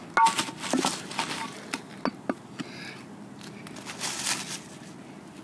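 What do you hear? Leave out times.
Fixed-blade steel knife, a Schrade SCHF1, driven by repeated sharp blows into hard dead wood, each blow with a short metallic ring.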